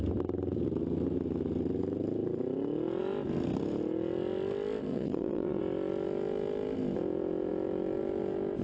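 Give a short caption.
2012 Kawasaki Ninja 250R's parallel-twin engine through a nearly straight-piped DanMoto XG-1 exhaust, accelerating hard up through about five gears, the pitch climbing through each gear and dropping at each shift.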